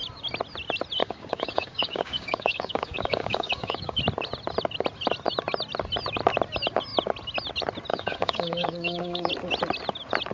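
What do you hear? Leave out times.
A brood of baby chicks peeping constantly in quick, high cheeps, with many light taps of their beaks pecking feed off a plastic basin.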